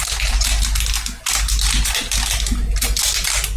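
Foil wrapper of a Pokémon booster pack crinkling and crackling as it is torn open by hand, in a dense, irregular run.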